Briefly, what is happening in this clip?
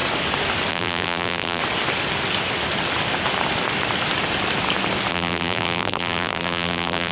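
Steady rain falling on open water, with scattered sharper drop ticks.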